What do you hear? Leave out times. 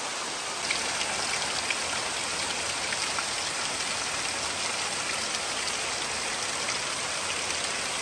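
Heavy monsoon rain pouring down on leaves, a dense steady hiss.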